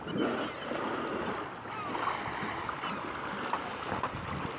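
Water lapping and sloshing against the side of an inflatable boat, with wind on the microphone. Two short sharp clicks come about three and a half seconds in.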